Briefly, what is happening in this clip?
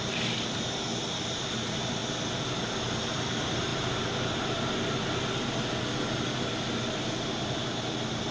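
Shrink-wrap line running: an automatic L-bar sealer and the heat shrink tunnel it feeds make a steady rushing noise with a constant high whine and a low hum.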